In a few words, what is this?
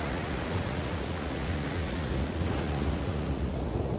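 ocean waves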